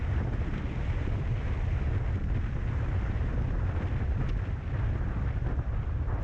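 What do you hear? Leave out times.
Heavy, steady wind noise buffeting the action camera's microphone on a moving Suzuki V-Strom motorcycle, with the bike's engine and road rumble underneath.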